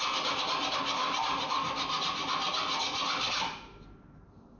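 A power drill boring out a stainless steel mount's bolt hole to M14, the bit cutting with a harsh, rasping grind for about three and a half seconds before it stops.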